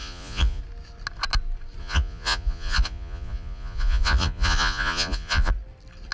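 Irregular click-clack knocks, about a dozen in quick uneven succession, over a steady low rumble.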